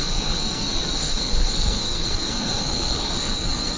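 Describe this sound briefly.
Handheld propane torch burning steadily.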